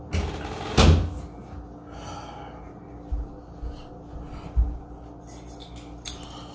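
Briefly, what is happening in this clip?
A few clattering knocks of household objects being handled.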